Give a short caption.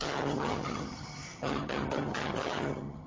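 Sheet-metal parts of a Dyna-Glo vertical smoker clanking during assembly.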